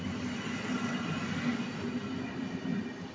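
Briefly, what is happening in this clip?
Passenger coaches of an EP09-hauled PKP Intercity train rolling past with a steady rumble of wheels on rail.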